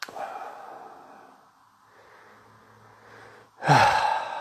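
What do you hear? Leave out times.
A man breathing out audibly.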